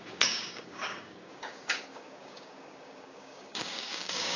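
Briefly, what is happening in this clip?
Metalworking power tools in a run of short segments.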